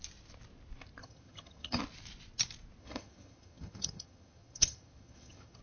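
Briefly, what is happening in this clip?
Pistachios being cracked open and eaten.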